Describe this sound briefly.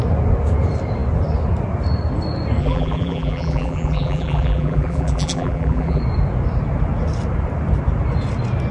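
Outdoor ambience.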